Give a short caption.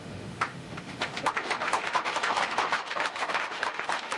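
An audience applauding. A lone clap comes first.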